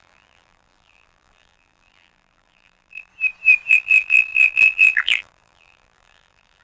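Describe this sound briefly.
A songbird singing.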